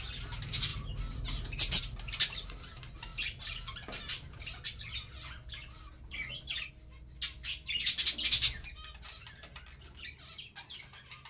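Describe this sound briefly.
Budgerigars chirping and chattering.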